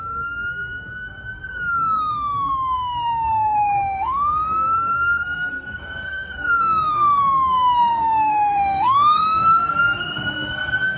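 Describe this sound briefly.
Fire apparatus siren wailing. Each cycle climbs quickly.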